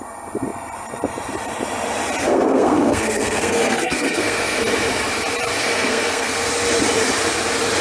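Electric multiple unit 48WEc-027 of Koleje Dolnośląskie running past a station platform. Its noise builds as it approaches, a brief loud gust comes about two seconds in as the front goes by, and then the passing carriages make a steady rushing rumble.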